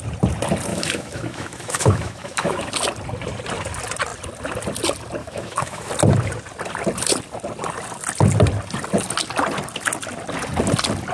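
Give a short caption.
Kayak paddling: a double-bladed paddle dipping and splashing into calm water stroke after stroke, with a few louder sharp knocks now and then. Wind rumbles on the microphone at times.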